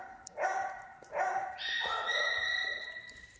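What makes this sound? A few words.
dog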